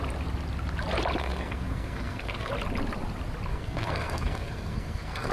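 A small spinning reel being cranked to retrieve a light jig, over a steady low rumble and the faint run of a shallow creek, with a few brief soft rustles about a second in, near the middle and near the end.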